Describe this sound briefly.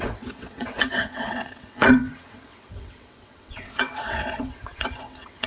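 Serrated knife cutting through a ripe papaya, with irregular clicks and knocks as the blade and fruit meet the plate or board beneath, and soft rasping as the blade saws through the flesh.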